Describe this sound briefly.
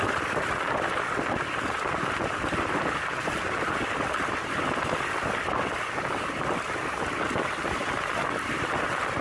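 Wind rushing over the microphone of a camera riding along on a bicycle, a steady rumbling hiss thick with crackles from the buffeting and road vibration.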